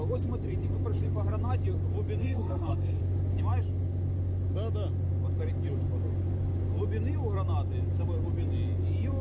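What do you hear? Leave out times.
Cabin drone of an off-road vehicle on the move: a steady low engine and road rumble.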